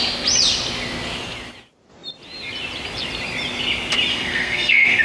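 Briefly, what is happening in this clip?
Songbird singing.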